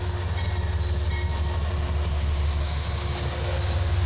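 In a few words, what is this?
diesel locomotive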